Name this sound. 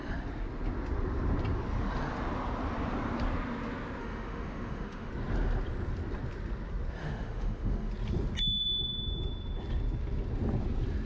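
bicycle ride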